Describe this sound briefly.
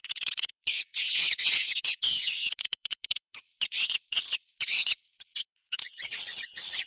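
Swiftlet call recording of the kind used to lure swiftlets into nesting houses: dense, rapid, high twittering chirps, repeatedly cut by short abrupt gaps.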